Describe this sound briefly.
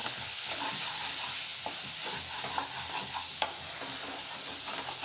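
Thick ground-masala gravy with small onions sizzling in a steel kadai while a spatula stirs and scrapes through it, with scattered clicks of the spatula against the pan.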